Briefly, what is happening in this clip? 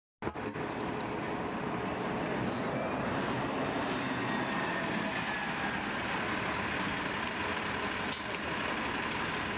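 City street traffic with a New Flyer Xcelsior articulated bus driving through, a steady engine whine over the traffic noise.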